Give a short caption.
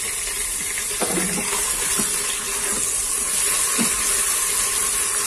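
Ham strips sizzling as they fry in hot garlic oil in a non-stick multicooker pot, stirred with a silicone spatula.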